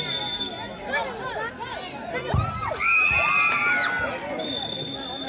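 Spectators talking and calling out, with a single sharp thud of a futsal ball being struck about two seconds in, then a loud shout from the crowd.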